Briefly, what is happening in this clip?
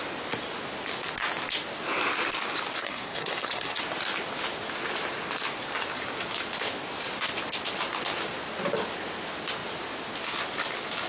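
Yu-Gi-Oh trading cards and their booster-pack wrapper being handled: a run of sharp clicks, snaps and light rustling.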